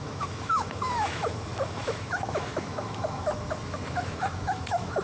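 Labrador retriever puppies whimpering and squeaking: many short, high little cries scattered throughout, a few sliding down in pitch about half a second in.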